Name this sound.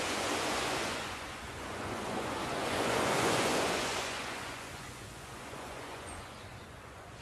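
ocean waves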